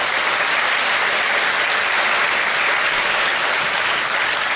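A large audience of students applauding, a dense steady clatter of many hands clapping.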